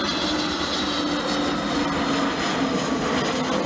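An Airbus A320neo's CFM LEAP-1A turbofan engines on final approach for landing. The jet noise is steady, with a low tone that slowly falls in pitch as the aircraft passes.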